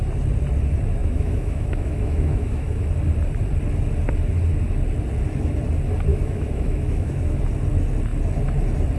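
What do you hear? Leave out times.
1960s Schindler two-speed AC traction lift car running upward at full speed between floors, a steady low rumble heard from inside the car.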